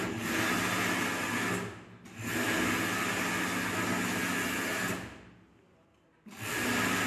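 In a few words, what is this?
overlock machine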